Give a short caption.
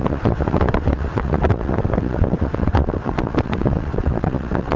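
Strong gusty wind ahead of a thunderstorm buffeting the microphone: a loud, low rushing noise broken by constant irregular thumps.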